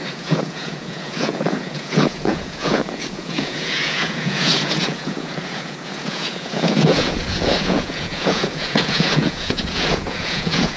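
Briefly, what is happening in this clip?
Scraping and crunching of skis and boots in snow, with scattered knocks and clatter of the ski gear as snow is knocked off a ski and the boots are worked into the bindings.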